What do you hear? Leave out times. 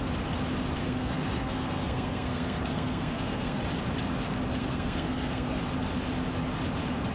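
John Deere S680 combine harvesting corn: a steady mechanical din with a low hum from the header.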